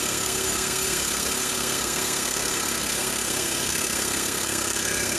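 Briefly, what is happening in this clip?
Snap-on Super-Duty air hammer (PH3050B) hammering its cutting chisel against a large steel bolt to shear it, a loud, rapid pneumatic rattle.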